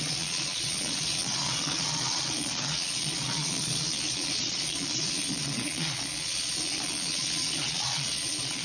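Cold water running steadily from a kitchen tap as a raw pork loin is rinsed under it in the sink.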